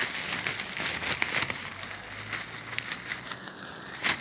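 Dried bunches of mountain tea crackling and rustling as they are stuffed by hand into a thin plastic carrier bag, the bag crinkling with them. There are sharper crackles near the end.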